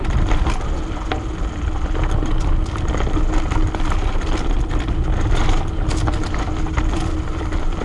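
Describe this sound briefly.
Mountain bike rolling fast down a dirt forest trail: a steady rumble of tyres and wind on the camera mic.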